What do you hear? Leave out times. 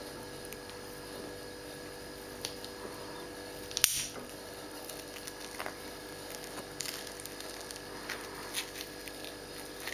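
Opinel folding knife handled in knit gloves: glove fabric rustling and small scattered clicks.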